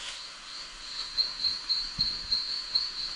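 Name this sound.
chirping wildlife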